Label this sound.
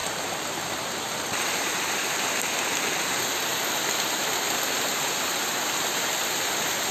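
rain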